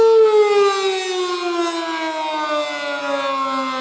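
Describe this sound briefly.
ACA P-10 single-tone electromechanical outdoor warning siren sounding the attack signal.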